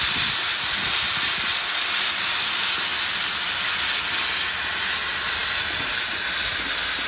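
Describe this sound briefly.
Pressurised refrigerant gas hissing steadily out of an opened air-conditioner line as the system is vented before the compressor is removed. A few dull knocks are heard.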